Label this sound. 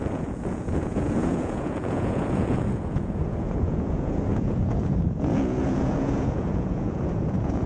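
dirt bike engine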